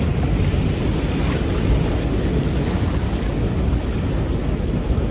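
Steady rushing of churning, foaming river water beside a boat, with a heavy low rumble.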